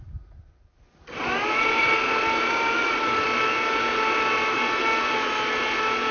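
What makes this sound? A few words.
floor machine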